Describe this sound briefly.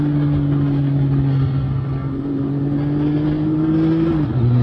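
2003 Triumph Sprint ST 955i's three-cylinder engine running on the move, its revs rising and falling with sudden steps in pitch at gear changes.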